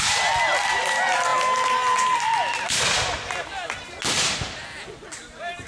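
Several high-pitched voices yelling and wailing over one another. Then two sharp, loud musket shots, about three seconds and about four and a half seconds in: black-powder muskets firing blanks.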